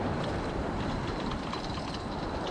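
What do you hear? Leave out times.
Steady rush of surf and wind on the microphone, with faint irregular clicking from a spinning reel being cranked as a hooked fish is reeled in.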